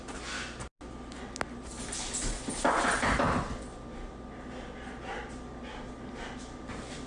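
A Belgian Malinois and a man play-fighting over a pillow: a short burst of scuffling and dog noise about three seconds in, over a faint steady hum.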